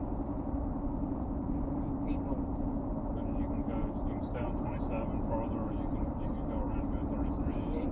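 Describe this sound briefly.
Steady road and engine noise inside a car cabin cruising at highway speed: a constant low drone with a steady hum running through it.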